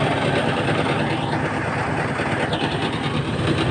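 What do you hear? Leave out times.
Portable rice thresher running steadily on its small engine, threshing rice stalks.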